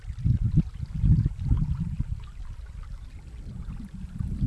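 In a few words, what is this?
wind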